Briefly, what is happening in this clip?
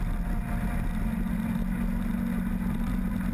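Side-by-side UTV engine running loud and steady while driving along a gravel trail, its pitch rising and falling a little with the throttle.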